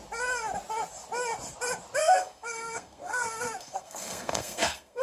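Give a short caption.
Alaskan Malamute vocalizing in a long run of short, wavering whines and grumbles, with crinkling of a plastic bag as she worries a rubber chicken toy.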